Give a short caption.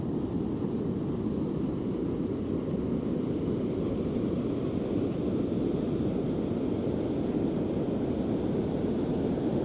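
Steady roar of ocean surf on the beach, mixed with wind on the microphone.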